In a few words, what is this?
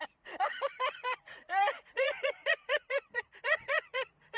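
laughter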